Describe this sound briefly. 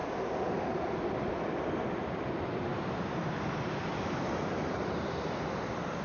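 Jet airliner engines running at a distance.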